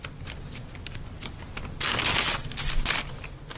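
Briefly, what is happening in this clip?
A thin paper sheet crinkling and rustling under a hand as it is folded over a ball of nerikiri and pressed down to flatten it into a disc.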